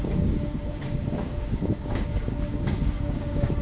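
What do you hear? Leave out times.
Indian Railways express passenger coach running, heard from its open door: a steady wheel-on-rail rumble with irregular clacks as the wheels cross rail joints and points, and a faint steady whine under it.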